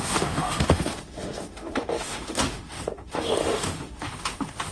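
Paper gift bag and wrapping rustling and crinkling as hands rummage inside, in quick irregular crackles.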